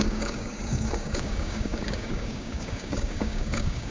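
Schwinn Axum mountain bike rolling over a dirt trail: a continuous low rumble of tyres and wind on the microphone, with frequent clicks and rattles from the bike over bumps.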